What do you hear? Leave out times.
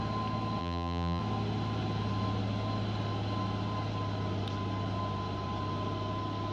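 Loaded Mitsubishi Fuso 220PS dump truck's diesel engine running steadily under load as the truck pulls slowly past and away, a low drone with a steady high whine over it.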